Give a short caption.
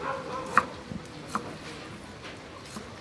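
A cleaver slicing lotus root stalks on a wooden chopping block, giving irregular knife knocks on the wood.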